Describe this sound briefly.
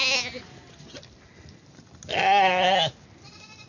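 Goats bleating.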